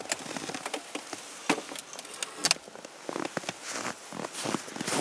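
Snow-covered Peugeot 205 bonnet being unlatched and raised: a few sharp clicks of the catch and bonnet, then a run of short rustling scrapes.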